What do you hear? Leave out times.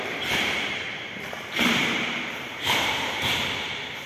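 Sharp snaps and thuds from a karateka's strikes and stamping steps during the Heian Yodan kata, five in a row echoing in a large hall.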